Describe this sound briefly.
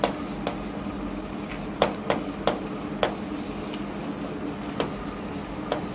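Chalk tapping and scratching on a chalkboard as words are handwritten.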